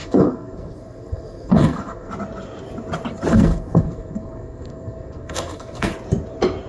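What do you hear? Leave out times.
A kitten's paws and claws knocking and scratching on a cardboard box as it climbs on it and moves about inside: scattered short knocks and scrapes.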